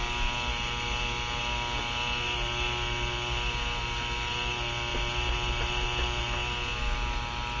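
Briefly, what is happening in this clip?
Steady electric motor hum made of several overlapping tones, some of them pulsing on and off, with irregular low rumbles and a few small knocks.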